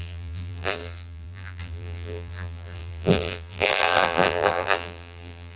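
Small metal parts clinking on a wooden workbench: one sharp, ringing clink about half a second in, then a brief cluster of clattering clinks around three and a half seconds in.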